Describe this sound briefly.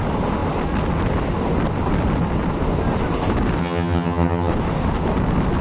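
Steady noise of a vehicle travelling along a road, with wind rushing over the microphone.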